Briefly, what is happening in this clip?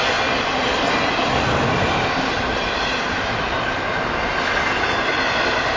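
Intermodal freight train cars loaded with truck trailers and containers rolling past at speed, a steady unbroken rumble and rush of wheels on rail.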